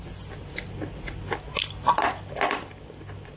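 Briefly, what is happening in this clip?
Lumps of edible chalk being bitten and chewed close to the microphone.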